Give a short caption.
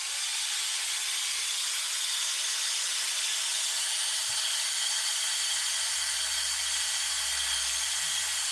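Slow-speed dental handpiece running a size 1 Gates Glidden drill, a steady high whirring hiss, as it bores gutta-percha out of a tooth's root canal to prepare a post space.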